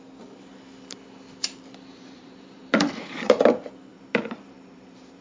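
Handling knocks and clicks of objects on a plastic cutting board, a sharp knock near the start, then a cluster of clicks and scrapes a little past two and a half seconds in as a disposable lighter is struck and lit. A steady low hum runs underneath.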